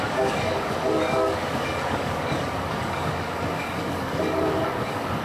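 Tri-Rail commuter train rolling away from the station platform: a steady rumble of the locomotive and cars on the track, with a faint high ding repeating under it.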